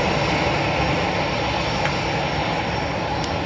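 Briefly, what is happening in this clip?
Airbus A321-211's CFM56 jet engines running at low power as the airliner taxis away after landing: a steady rumble with a thin high whine, slowly fading.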